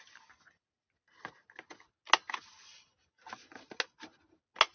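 Handheld quarter-inch corner rounder punch snapping through the corner of card stock twice, about two and a half seconds apart, with softer clicks and paper rustling as the sheet is handled and fitted into the punch.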